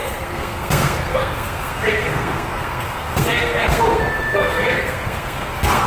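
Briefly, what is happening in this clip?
Boxing gloves striking a trainer's focus mitts and pads: about eight sharp slaps at irregular intervals, some in quick pairs.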